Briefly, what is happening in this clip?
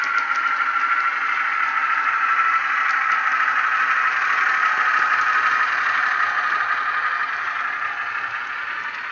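Ruston 48DS model diesel shunter's DCC sound decoder playing its diesel engine sound through a small onboard speaker as the locomotive runs with its train. A steady engine note that sinks slowly in pitch.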